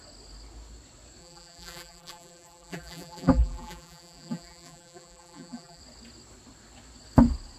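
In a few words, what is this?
cricket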